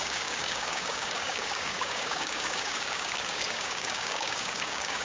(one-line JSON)
{"title": "Austin, TX, USA - Mansion Runoff Springs", "date": "2015-08-02 19:36:00", "description": "Recorded in a spring cove on the Lower Colorado River (Town Lake) with a Marantz PMD661 and a DPA4060 [mono]", "latitude": "30.28", "longitude": "-97.78", "altitude": "171", "timezone": "America/Chicago"}